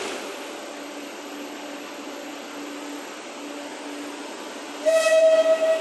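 Madrid Metro Series 8400 train standing at the platform: a short thump near the start, then about five seconds in the train's horn gives one loud, steady blast, the departure signal.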